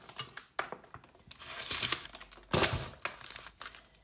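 Plastic food packaging crinkling and rustling as it is handled, in several irregular bursts, the loudest about two and three seconds in.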